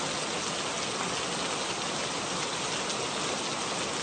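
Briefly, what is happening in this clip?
Steady heavy rain falling and splashing on the ground, an even, unbroken hiss with no thunder.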